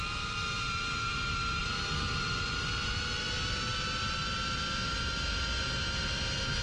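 FPV drone motors and propellers whining at a steady high throttle in flight, several tones creeping slowly up in pitch, then dropping sharply at the very end as the throttle is cut.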